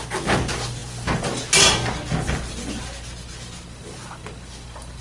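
Shuffling steps and rustling on a classroom floor, with one short, loud scrape of furniture being moved about one and a half seconds in.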